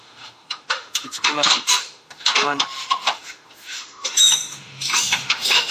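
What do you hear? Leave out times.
Irregular metallic clinks and clanks of hand tools and metal parts being handled during a repair, some of them ringing briefly.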